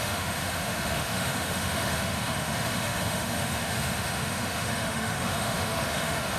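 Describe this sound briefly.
Claas Lexion 770 TT tracked combine harvester running steadily under load while cutting and threshing rapeseed: a dense, even machine drone with a faint high whine over it.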